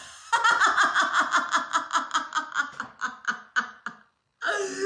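A woman laughing hard, a long run of quick, even ha-ha pulses that fade away, then another burst of laughter near the end.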